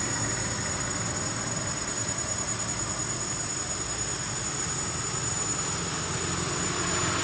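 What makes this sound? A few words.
vehicle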